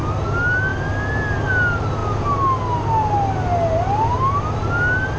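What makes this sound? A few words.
siren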